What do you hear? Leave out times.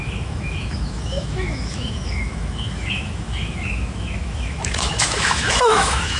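Small birds chirping repeatedly in the background.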